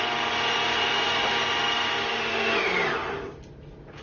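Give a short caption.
Kitchen blender motor running steadily with a high whine while blending frozen strawberries and banana into a smoothie.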